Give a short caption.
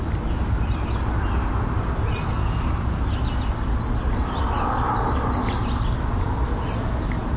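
Small birds chirping, in many short, scattered high calls, over a steady low rumble of outdoor background noise.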